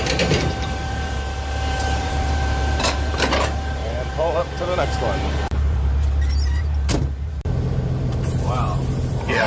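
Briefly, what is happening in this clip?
Soybeans pouring out of a hopper trailer's gate into a grated grain pit: a steady hiss of falling grain over a low machinery hum.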